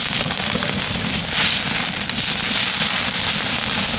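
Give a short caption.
Steak sizzling on a hot grill grate over an open fire.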